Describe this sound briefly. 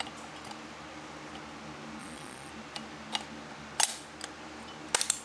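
Scattered metal and plastic clicks and clinks as the blade is changed on a Craftsman cordless oscillating multi-tool: the stock blade comes off and a square Qbit drywall cutter blade is fitted to the tool head.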